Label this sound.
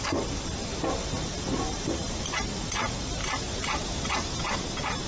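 ferro rod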